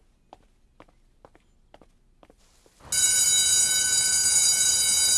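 Footsteps walking away, about two steps a second. About two and a half seconds in, a loud, bright sustained sound made of many steady high tones sets in and holds.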